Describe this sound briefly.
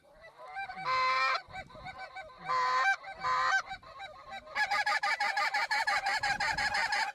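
Canada geese honking again and again, many short rising-and-falling honks overlapping.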